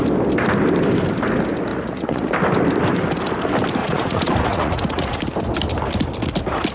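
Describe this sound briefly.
Hoofbeats of several horses galloping on hard, dry ground, a dense irregular clatter.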